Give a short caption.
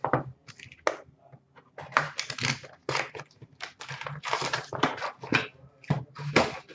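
Hockey card packs being torn open and their foil wrappers crinkled by hand, a run of irregular rustling and tearing with short pauses, as cards and card boxes are handled.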